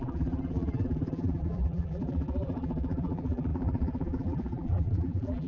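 TVS Ntorq 125 scooter's single-cylinder engine running as the scooter rides along at low speed, with a fast, rough pulsing.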